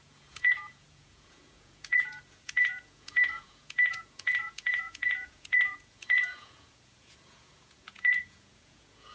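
Phone keypad tones as a number is dialled: about a dozen short beeps, most in a quick even run, the last after a pause of about two seconds.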